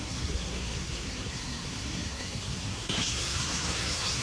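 Road traffic on wet asphalt: a steady low rumble of passing trucks, cars and motorcycles, with the hiss of tyres on the wet road getting louder about three seconds in.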